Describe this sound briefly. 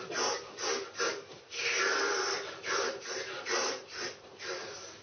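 A rakugo performer's mouth imitating someone slurping soba noodles: a run of quick wet slurps.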